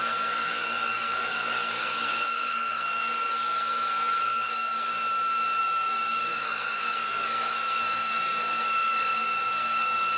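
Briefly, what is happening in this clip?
Electric motor-and-generator test rig (the ReGen-X Quantum Motor setup) running steadily at speed, with an even high-pitched whine.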